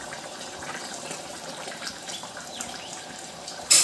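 Mutton curry boiling in an open pressure cooker on a gas stove: a steady bubbling hiss. A short sharp knock comes just before the end.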